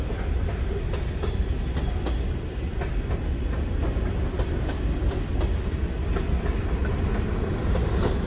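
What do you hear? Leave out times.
Freight cars of a mixed freight train rolling past steadily: a constant low rumble with the clack of wheels over the rails.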